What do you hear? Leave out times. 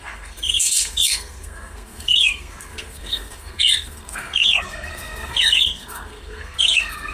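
Caged budgerigars chirping.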